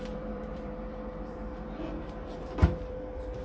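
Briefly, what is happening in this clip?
A metal baking tray being pulled out of a countertop electric oven.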